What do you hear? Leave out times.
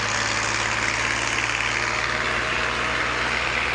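Eicher 5660 tractor engine running at road speed, heard from the seat with wind and road noise.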